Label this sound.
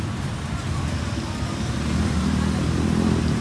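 vehicle engine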